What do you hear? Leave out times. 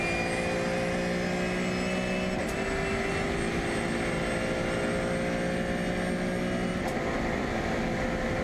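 BMW E46 M3 race car's straight-six engine heard from the cockpit under hard driving.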